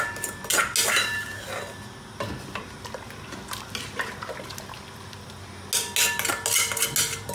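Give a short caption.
A spoon clinking and scraping against a cooking pot in quick runs, with the pot ringing faintly: three spells.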